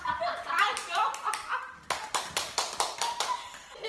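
Young women laughing hard, joined about a second in by a run of quick hand claps, about five a second, that stops shortly before the end.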